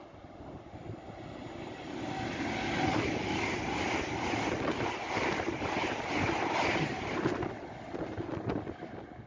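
LNER Azuma high-speed electric train passing through the station at speed. The rush of wheels on rail builds over the first few seconds, is loudest from about three to seven seconds as the carriages go by, then fades as the train moves away.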